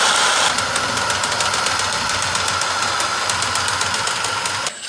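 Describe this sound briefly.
Red cordless power tools fastening hardware cloth and hinges to treated-lumber panels.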